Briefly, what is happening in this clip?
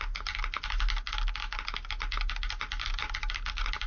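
Continuous fast typing on a QK65 R1 mechanical keyboard with Alexandrite switches and Domikey Hush keycaps, first with its aluminum plate.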